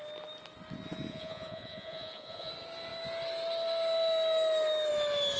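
Electric ducted-fan whine from an RC L-39 jet model with a 90 mm Wemotec Midi Fan and an inrunner motor. The high whine rises slightly in pitch and grows louder as the model comes closer, then drops in pitch about four and a half seconds in as it passes.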